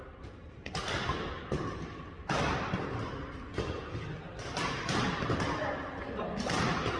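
Badminton rally: sharp smacks of rackets hitting a shuttlecock at irregular intervals, about seven in all, with the thuds of players' footwork on the court in a large hall.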